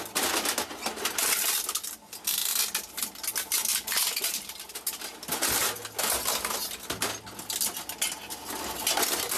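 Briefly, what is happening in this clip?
Industrial shear shredder's hook-toothed cutter discs crunching through plastic printers: a dense, irregular run of cracking, snapping and clattering plastic.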